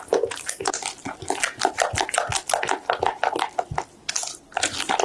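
A silicone spatula stirring thick cake batter in a glass bowl: a quick, irregular run of wet, sticky clicks and slaps as the batter is worked smooth, with a short pause about three and a half seconds in.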